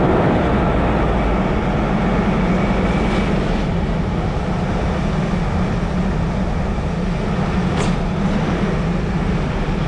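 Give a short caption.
A car being driven on the road.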